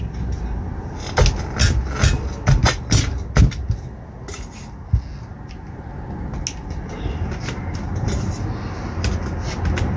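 Sharp knocks and taps of a Humvee X-door window frame and its Lexan pane as they are handled and pressed into the rubber gasket on a workbench. About eight knocks come in quick succession a second in, then a few faint ticks.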